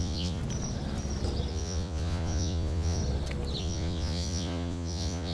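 Small birds chirping on and off over a steady low rumble, with soft footsteps on grass and pavement.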